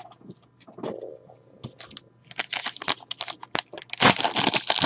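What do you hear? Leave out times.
Foil trading-card pack wrappers crinkling and being torn open, in three main spells of crackling with quiet pauses between them.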